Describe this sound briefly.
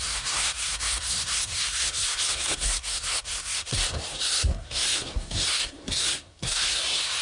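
A white wipe rubbed by hand across a laminate floor in brisk back-and-forth strokes.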